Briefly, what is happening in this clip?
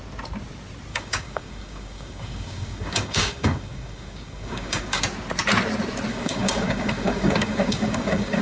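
Home printer working.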